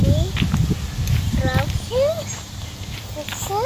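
A toddler's short rising vocal sounds, four or so little upward-sliding coos or 'ooh' calls. In the first two seconds a loud low rumbling noise sits underneath.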